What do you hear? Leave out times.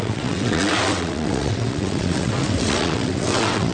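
Straight-piped exhaust of a lowered classic Japanese sedan rolling past at low speed.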